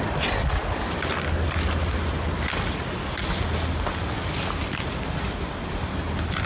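Footsteps on a gravelly dirt trail, with the sharp clicks of trekking pole tips striking the ground about once a second.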